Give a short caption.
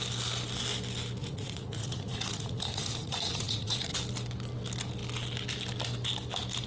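Small plastic zip bags crinkling as gel beads are poured from them into a bowl of glitter slime, with the beads pattering onto the slime in many small ticks.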